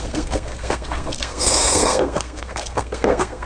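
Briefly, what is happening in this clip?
A person chewing and biting food: short, irregular mouth and eating noises over a steady low hum.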